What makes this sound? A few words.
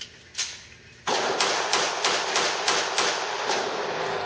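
handgun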